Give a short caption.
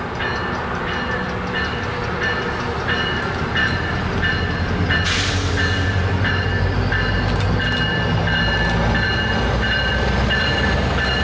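Metrolink commuter train's diesel locomotive pulling in alongside the platform, its engine rumble growing louder as it comes close.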